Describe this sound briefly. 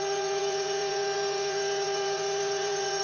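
Spindle of a Jcut-3030 desktop CNC router running with a steady whine.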